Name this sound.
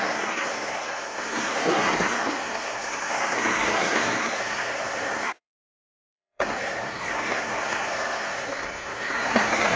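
lake waves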